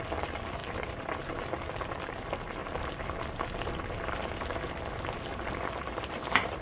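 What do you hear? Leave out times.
Hot oil sizzling steadily as battered enoki mushrooms deep-fry, full of small crackling pops.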